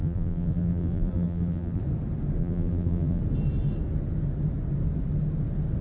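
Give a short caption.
Steady low rumble of a moving vehicle driving through city traffic.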